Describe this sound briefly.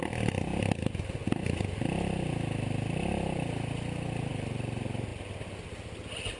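Single-cylinder four-stroke dirt bike engine running at low revs over a steady rush of floodwater.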